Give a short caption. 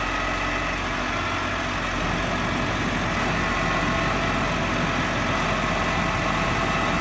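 Diesel engine of a 2007 Peterbilt 340 crane truck running steadily while the crane's boom is worked.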